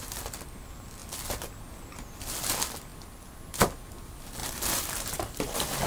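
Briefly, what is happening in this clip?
Plastic sweet packaging crinkling and rustling as it is handled, in irregular bursts.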